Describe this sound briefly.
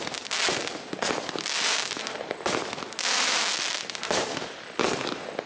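Storm Shadow multi-shot firework firing a rapid, unbroken barrage. Each shot launches and bursts with sharp bangs, and the bursts throw out crackling glitter stars.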